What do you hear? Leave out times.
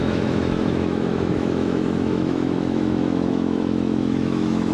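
Electric bicycle's motor running at a steady speed: a constant-pitched hum under road and wind hiss.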